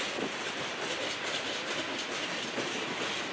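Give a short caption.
Freight train of covered hopper cars rolling past: a steady rush of steel wheels on rail, with uneven clicks as the wheels pass.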